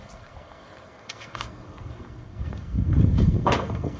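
Footsteps and light clicks as someone moves up to the open door of a military truck's shelter box; the handling noise grows louder in the last second or so, with a sharp knock near the end.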